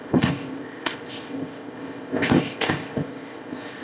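Four sharp knocks or thumps in a small room: the loudest about a third of a second in, a weaker one about a second in, and two more about half a second apart near the three-second mark.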